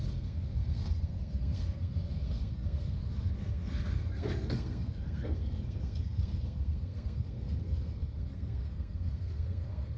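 Freight train cars rolling past: boxcars and a covered hopper running by with a steady low rumble of wheels on rail, scattered wheel clicks, and a brief cluster of sharper clanks about three and a half to four and a half seconds in.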